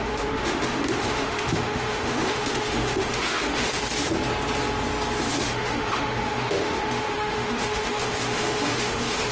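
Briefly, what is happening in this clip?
Cardboard shipping box handled and opened by hand: irregular knocks and scrapes of the box on the table and rustling of flaps and packing tape.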